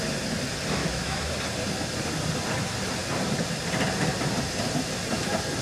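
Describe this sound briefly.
GNR N2 class tank engine No. 1744 giving off a steady hiss of escaping steam as it moves slowly, bunker first.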